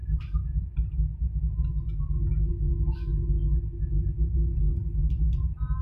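Airliner cabin noise while taxiing after landing: a steady low rumble from the idling jet engines and the wheels on the taxiway, with a steady hum and a few light clicks.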